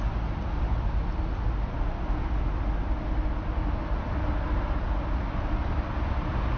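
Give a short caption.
Steady low outdoor rumble with no distinct events standing out.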